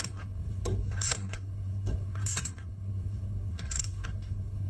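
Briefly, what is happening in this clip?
Socket ratchet clicking as a bell-housing bolt is run in, in runs of quick clicks, over a steady low hum.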